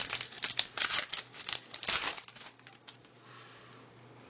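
Wrapper of a baseball card pack crinkling as it is handled and opened: a flurry of crackly rustles for about two and a half seconds, then it stops.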